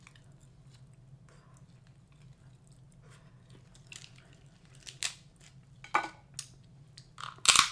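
Close-miked eating of Dungeness crab: quiet chewing and mouth smacks, then sharp wet crackles and snaps as the thin crab shell is broken apart by hand, loudest near the end.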